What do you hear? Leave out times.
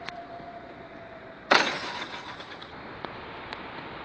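Level-crossing barrier boom swinging down.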